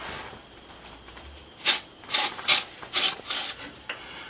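About five short scrubbing strokes against the cast gasket flange of a Dodge Ram front-axle shift-motor housing, coming in the second half: cleaning old gasket residue and gear oil off the mating surface.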